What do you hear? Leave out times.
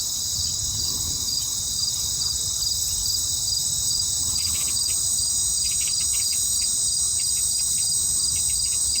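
A chorus of meadow crickets chirring steadily in a high, evenly pulsing trill.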